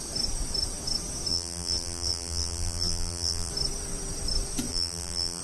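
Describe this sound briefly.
Insects, crickets among them, chirping steadily in the background.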